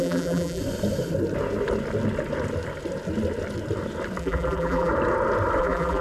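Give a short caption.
A scuba diver breathing through a regulator underwater.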